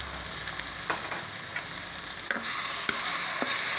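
Canned tuna sizzling in hot oil in a wok with sautéed garlic and onion, while a spatula is worked through it with several sharp clicks against the pan. The sizzle grows louder about two and a half seconds in.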